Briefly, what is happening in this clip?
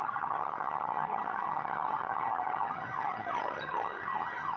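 Several fire-truck sirens sounding at once: fast warbling yelps overlapping each other.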